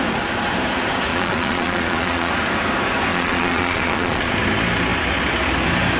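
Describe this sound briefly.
Street traffic below.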